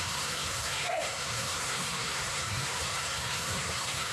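Bathtub faucet running, water pouring steadily into the tub with an even hiss. A brief louder sound stands out about a second in.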